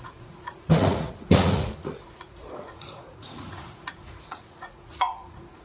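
Handling noise from small plastic parts on bubble wrap. Two loud crinkling rustles come about half a second in, then scattered sharp clicks and a short, slightly ringing click about four and a half seconds in.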